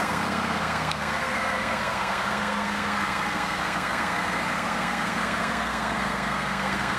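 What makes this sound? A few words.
motorcycle engine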